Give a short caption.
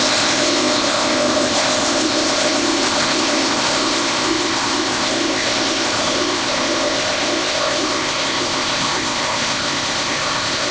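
ROLL Bausauger 2300 construction vacuum running steadily, pulling sanding dust through a cyclone pre-separator: a continuous rushing noise with a steady low hum.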